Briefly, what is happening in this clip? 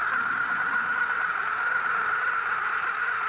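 Small brushless electric motor and its reduction gearing in a 3D-printed RC half-track model, whining steadily as the model drives on its tracks.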